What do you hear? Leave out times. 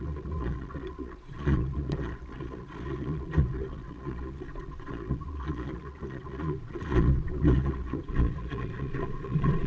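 Wind rumbling on the microphone, with water splashing and slapping against the hull of a small wooden Optimist sailing dinghy under way, and occasional light knocks.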